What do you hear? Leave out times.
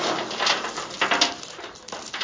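Handfuls of freshly made sawdust pellets being scooped up and dropped back into a wheelbarrow tub, the small wooden pellets rattling against each other and the tub in repeated irregular bursts.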